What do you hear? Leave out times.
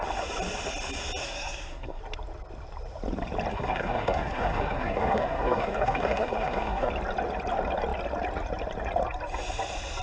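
Scuba diver breathing through a regulator underwater.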